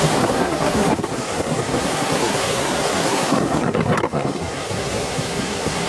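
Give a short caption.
Hurricane wind rushing and buffeting the microphone.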